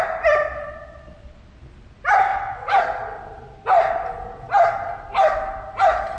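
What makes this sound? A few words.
dog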